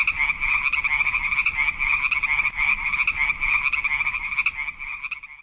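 A frog croaking in a steady, fast-pulsing trill that fades out near the end.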